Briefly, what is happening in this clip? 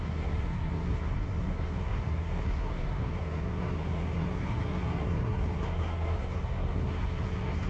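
Engine of a moving road vehicle running steadily under road and wind noise.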